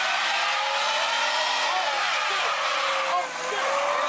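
Car doing a burnout: its spinning tyre squeals steadily over the engine held at high revs, the squeal's pitch wavering slightly and dipping briefly about three and a half seconds in.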